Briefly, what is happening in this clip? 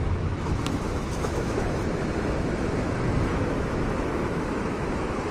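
Steady wash of ocean surf.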